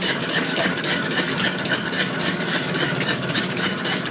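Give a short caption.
A desi chura (flattened rice) machine running steadily with a loud, fast, even mechanical pulse.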